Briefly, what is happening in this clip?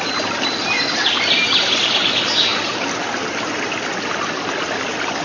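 Running water from a stream, trickling steadily, with birds chirping now and then over it.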